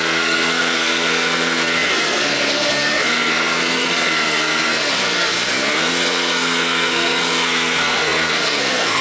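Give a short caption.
Ventrac 4520Z compact tractor driving a KC180 stump grinder, the engine and cutter wheel running steadily under load.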